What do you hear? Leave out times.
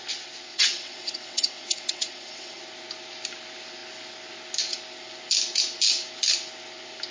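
Metal clicks and clinks from hand work on a small engine: valve cover bolts being backed out with a hand driver and the valve cover of a Briggs & Stratton OHV engine coming off.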